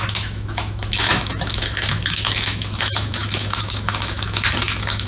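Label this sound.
booster pack wrapper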